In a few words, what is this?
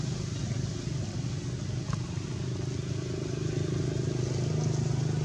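engine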